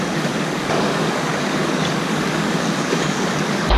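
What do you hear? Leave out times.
Steady rush of a shallow stream flowing over stones.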